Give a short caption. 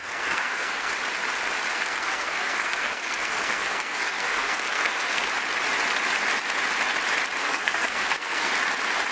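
A large congregation applauding in a long, steady ovation.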